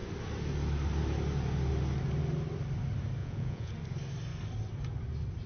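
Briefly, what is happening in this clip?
A motor vehicle passing close by.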